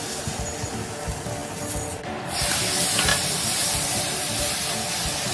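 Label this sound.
frying chicken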